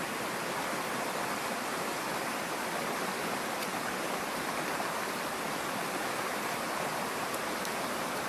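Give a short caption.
Steady rushing outdoor background noise.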